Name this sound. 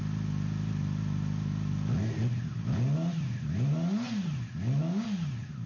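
motorcycle engine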